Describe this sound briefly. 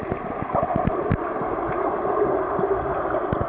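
Underwater pool sound heard through a submerged camera: a steady muffled rush and gurgle of water stirred by swimmers, with scattered sharp clicks and a few dull knocks.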